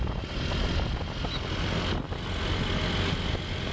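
A motor vehicle engine running steadily under way, with road noise.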